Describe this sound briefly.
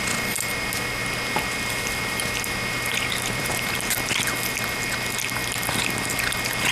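Siamese cat chewing blades of wheatgrass.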